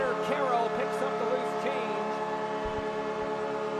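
Arena goal horn sounding for a home-team goal: a steady, many-toned chord held throughout, with a siren-like wail rising and falling over it.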